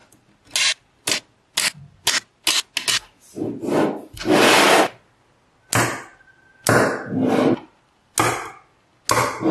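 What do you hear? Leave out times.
Small neodymium magnet balls clicking sharply as they snap onto each other, in quick runs of clicks.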